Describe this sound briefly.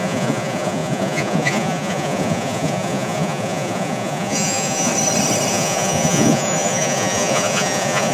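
Tesmec 1075BW trencher working: a steady machinery rumble with shifting high metallic squeals over it, growing louder as it goes.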